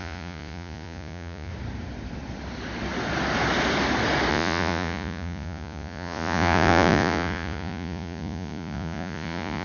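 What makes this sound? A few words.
ocean waves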